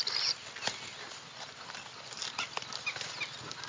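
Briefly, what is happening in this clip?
Goats grazing: faint tearing and chewing of grass, heard as scattered small clicks, with faint high chirps now and then.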